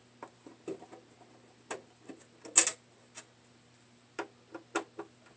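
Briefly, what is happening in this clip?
Screwdriver working the screws of a car amplifier's metal panel.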